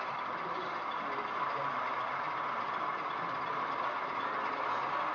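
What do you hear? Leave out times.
Steady diesel engine sound from a sound-fitted model BR Class 08 shunter, played through its small loudspeaker as the locomotive slowly hauls tank wagons; the sound is thin, with no deep bass.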